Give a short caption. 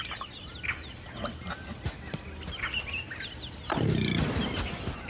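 Outdoor wildlife sounds.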